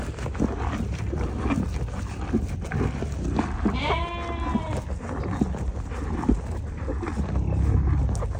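Cattle munching dry hay at a hay feeder close to the microphone: crunching, chewing and rustling straw. About four seconds in, an animal gives one short, high call lasting about a second.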